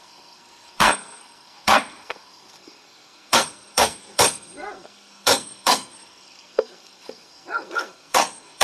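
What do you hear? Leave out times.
Hammer driving steel nails into a wooden tabletop: sharp metallic strikes with a brief ring, mostly in quick groups of two to four with short pauses between.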